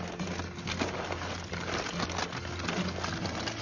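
Crumpled brown kraft packing paper being unfolded and shaken out by hand, crinkling and rustling in a dense run of irregular crackles.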